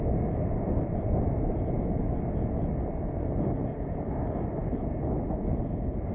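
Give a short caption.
Wind and road noise from a bicycle ride, picked up by a handlebar-mounted GoPro in its waterproof case: a steady low rumble of wind on the case and tyres rolling on asphalt.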